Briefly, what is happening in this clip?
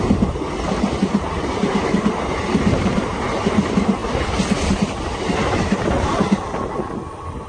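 Electric-hauled passenger train passing close by at speed.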